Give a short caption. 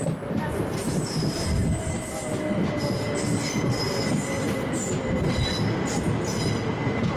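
Class 377 Electrostar electric multiple unit passing on curved track. Its wheels squeal again and again at a high pitch over the steady rumble of the wheels on the rails.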